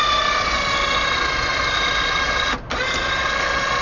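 Electric WARN winch on a Suzuki Jimny whining steadily as it winds in its line under load, its pitch sagging a little as it takes the strain. The whine breaks off briefly twice near the end.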